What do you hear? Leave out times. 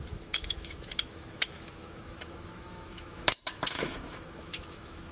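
Metal hand tools clinking and a socket ratchet wrench clicking in irregular spurts.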